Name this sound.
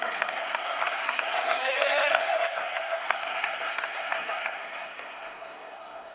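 applause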